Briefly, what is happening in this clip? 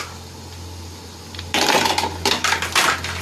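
Apple snails dropped into an aluminium pot of water, their hard shells clicking against each other and the pot: a few single clicks.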